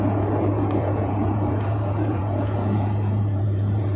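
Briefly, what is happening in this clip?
Propeller airliner in flight heard from inside the cabin.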